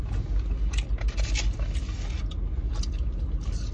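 Steady low rumble of a car idling, with scattered short rustles and clicks of takeout food being handled and bitten.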